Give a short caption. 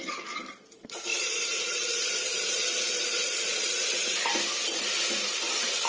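Food sizzling in hot oil in an open pressure cooker, with a spatula scraping and knocking against the pot as it is stirred.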